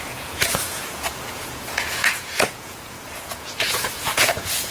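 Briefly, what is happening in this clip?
Paper rustling and scattered soft clicks as a paperback picture book is handled, opened and its pages turned.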